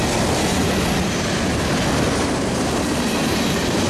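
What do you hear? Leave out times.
A train passing close by, its wheels running steadily and loudly on the rails.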